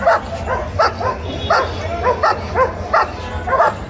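Long-coated German Shepherd barking over and over in an even rhythm, about three barks every two seconds.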